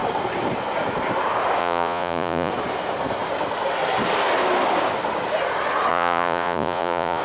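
Passenger train running at speed, heard from an open-air viewing carriage: a steady rush of wind and rail noise with the clatter of wheels on the track, the hiss swelling briefly about halfway through.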